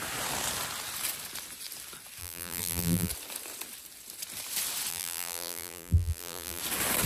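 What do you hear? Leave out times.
Dry leaves, twigs and moss rustling and crackling as a gloved hand picks chanterelle mushrooms from the forest floor.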